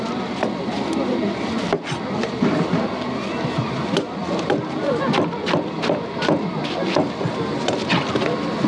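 A long kitchen knife cutting up a whole watermelon on a cutting board. It makes irregular knocks as the blade pares off the rind and hits the board. Near the end these become a quick run of chops as the fruit is sliced.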